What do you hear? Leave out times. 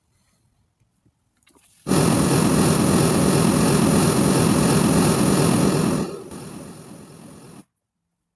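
Pink-noise test signal from Smaart's signal generator played through an 8-inch installation loudspeaker for acoustic measurement.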